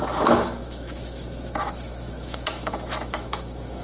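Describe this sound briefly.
A capsule is handled and loaded into a DeLonghi Nespresso machine and its lever closed, giving a series of clicks and knocks.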